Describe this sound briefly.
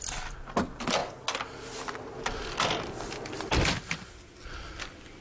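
Clicks and thunks of someone getting into a car and handling it.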